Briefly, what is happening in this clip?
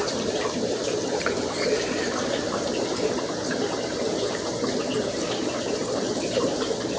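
Aquarium filtration water trickling steadily, with a few faint ticks.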